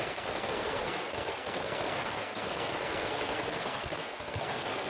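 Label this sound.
gunfire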